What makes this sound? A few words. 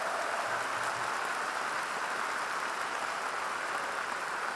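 audience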